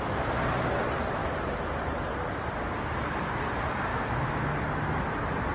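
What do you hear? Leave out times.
Steady road traffic rushing across a steel bridge.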